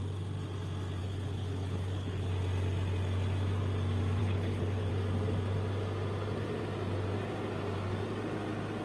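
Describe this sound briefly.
Case backhoe loader's diesel engine running and working under load.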